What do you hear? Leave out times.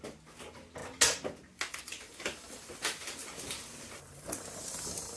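A string of irregular clicks, knocks and clatter from a motorcycle being handled.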